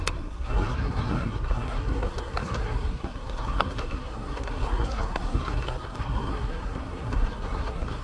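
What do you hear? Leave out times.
Mountain bike descending a rocky dirt trail at speed: wind buffeting the microphone over the rumble of knobby tyres on dirt and loose stones, with the bike rattling and occasional sharp clicks and knocks from stones and the frame.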